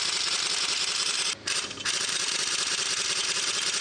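Pneumatic impact wrench hammering through a welded-up socket tool on the hub nut of a Panzer I road wheel, trying to spin the stuck nut off. It runs as a steady rapid rattle, stops briefly about one and a half seconds in, then starts again.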